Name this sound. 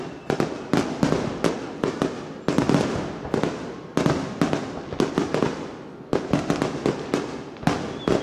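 fireworks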